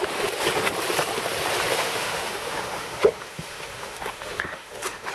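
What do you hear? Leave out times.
Dogs barking.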